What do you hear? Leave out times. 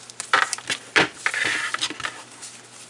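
Thin foam packing wrap rustling and crinkling as it is pulled and cut with scissors off a clear plastic model-kit sprue.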